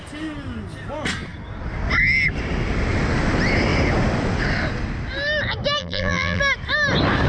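Wind rushing loudly over the onboard microphone as a Slingshot reverse-bungee ride launches its two riders upward, starting about two and a half seconds in. A short high shriek comes at the launch, and the riders scream repeatedly over the last two seconds.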